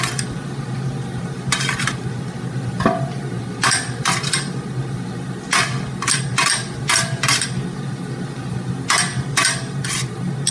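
A metal spoon scraping and clinking on a stainless steel tray as cooked tilapia flesh is picked off the bones: clusters of sharp clicks with pauses between them.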